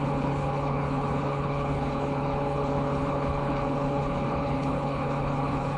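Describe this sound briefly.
Loud, steady hum of running industrial machinery, a constant low tone with many even overtones.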